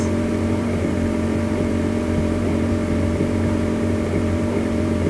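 Steady electrical hum and buzz from the recording setup, with faint ticks about twice a second and a brief high blip at the start.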